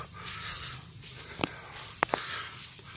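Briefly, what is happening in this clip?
Insects chirring steadily in the grass and scrub, a faint high even drone, with a few scattered sharp clicks.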